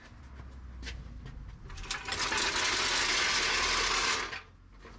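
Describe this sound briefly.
A jack being let down under a Citroen Relay van, its rear settling onto newly fitted air suspension bellows.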